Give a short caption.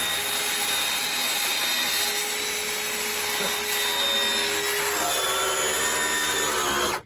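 DeWalt cordless circular saw cutting through a blue plastic barrel, its motor hum shifting in pitch as the blade loads and eases in the plastic.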